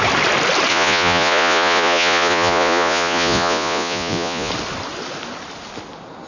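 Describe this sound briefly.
Shallow creek water rushing close by as it is crossed on foot.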